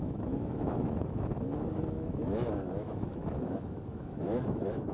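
2014 KTM 300 XC-W's two-stroke single-cylinder engine revving up and down with the throttle as the dirt bike is ridden along a trail, its pitch rising and falling several times. Wind rushes over the helmet-mounted microphone.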